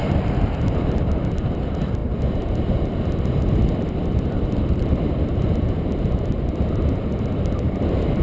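Strong wind blowing over the microphone of a camera riding on a moving bicycle: a steady, loud, low rumble of wind noise, with a few light clicks near the end.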